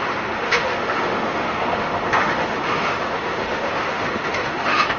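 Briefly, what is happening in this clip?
CSX intermodal freight train cars rolling past a grade crossing, a steady rumble of wheels on rail with a few sharp, irregular clacks as wheels cross the rail joints, heard from inside a car.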